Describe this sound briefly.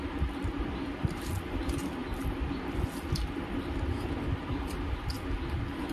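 Cooked rice being mashed and mixed by hand on a steel plate: soft wet squishing with scattered small clicks of fingers against the metal, over a steady low hum.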